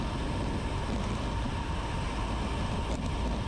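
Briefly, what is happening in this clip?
Steady wind rush on the microphone and road noise from a road bike riding along, unchanging throughout, with a heavy low rumble and a faint steady high tone.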